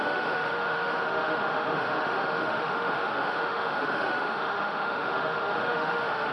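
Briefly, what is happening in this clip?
Syma X8C quadcopter's motors and propellers whining steadily in flight, heard close up from the camera mounted on the drone.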